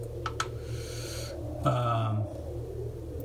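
A steady low hum runs under a camera being handled close inside a speaker cabinet: two sharp clicks just under half a second in, then a short rustle. A little past halfway a man gives a brief murmured 'mm'.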